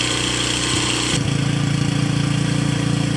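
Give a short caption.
Small snowblower engine running steadily. Its tone shifts abruptly several times.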